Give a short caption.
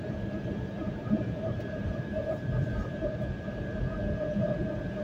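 Cabin interior of a Koleje Śląskie EN76 (PESA Elf) electric multiple unit: a steady rumble with an electric whine held at one pitch.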